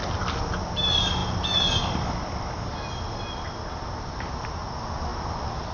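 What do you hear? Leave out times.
Outdoor insect and bird ambience: a steady high insect drone.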